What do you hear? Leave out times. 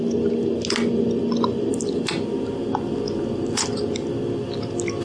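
Close-up mouth sounds from the performer acting out a vampire bite.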